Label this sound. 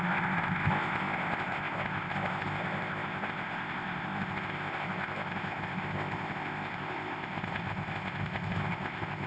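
drone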